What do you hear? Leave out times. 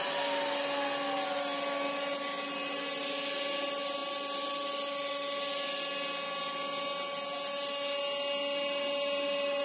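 CNC router spindle whining steadily over a hiss of cutting as it engraves aluminium composite panel.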